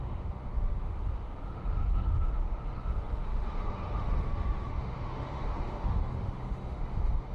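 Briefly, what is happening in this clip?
Airbus A330 jet engines heard from outside the airfield: one airliner rolling along the runway after landing.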